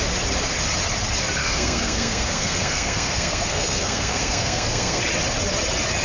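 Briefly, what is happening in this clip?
Steady rushing noise of a small waterfall running over rocks, with faint voices in the background.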